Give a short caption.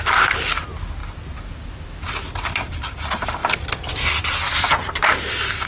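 Paper pages of a thin stapled booklet being turned by hand, several short rustles and swishes of paper.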